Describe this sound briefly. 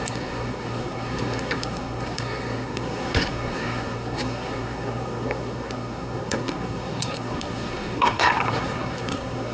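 Scattered small clicks and taps of fly-tying tools being handled at the vise.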